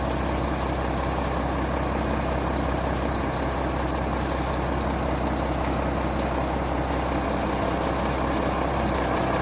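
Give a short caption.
1999 Mack CL713 logging truck's diesel engine running steadily while it drives the loader crane's hydraulics as the boom is swung and folded.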